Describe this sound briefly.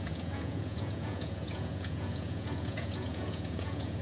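Hot cooking oil crackling in a frying pan over a gas burner, with scattered sharp pops, over a steady low hum.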